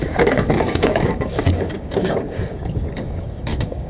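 Irregular clicks, taps and rustles from handling a rubber landing net and pliers on a composite dock while working a hooked, line-wrapped bowfin free. The clicks are thickest in the first two seconds, with one sharp knock partway through, then thin out.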